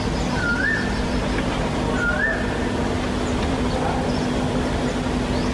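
A bird repeating a short, rising whistled call, twice in the first three seconds, over a steady background hiss and a low steady hum.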